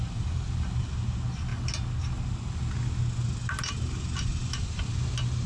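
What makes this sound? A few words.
impact wrench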